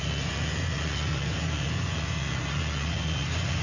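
Handheld vibration device pressed against the patient's chin, giving a steady low hum; the vibration is used to dull the pain of the lip-filler needle.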